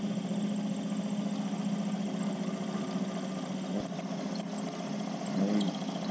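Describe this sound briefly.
Milling machine running.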